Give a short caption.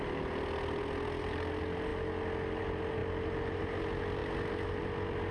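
Go-kart driven flat out on a lap, heard from the seat.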